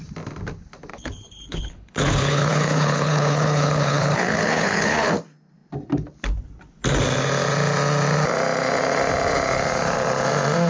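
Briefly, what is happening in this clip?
Small nitro (glow-fuel two-stroke) model engine of an RC snowmobile running at a steady idle.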